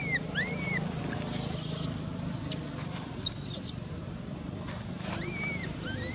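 Baby macaque crying: repeated short, arched whimpering calls, a few sharp rising squeals in the middle, and one loud harsh burst about two seconds in.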